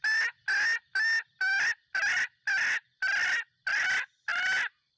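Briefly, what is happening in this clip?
Female junglefowl cackling.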